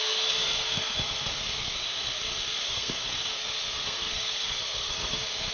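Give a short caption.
Makita abrasive cut-off saw running with a steady motor whine, its wheel grinding a hand-held piece of rusty metal.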